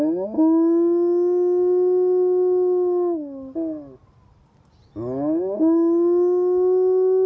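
Alaskan Malamute howling: two long howls, each sliding up into a held steady note that drops away at the end, the second starting about a second after the first ends.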